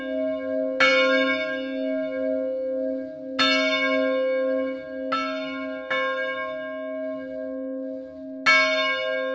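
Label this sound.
church bells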